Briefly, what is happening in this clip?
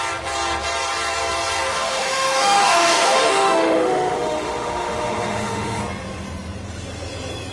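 Diesel locomotive horn blowing the grade-crossing signal as a Norfolk Southern intermodal train approaches: two long blasts, a short one and a final long one.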